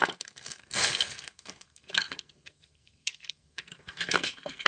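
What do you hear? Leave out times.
Clear plastic bags of Lego Duplo bricks crinkling as they are handled and emptied, in two long stretches.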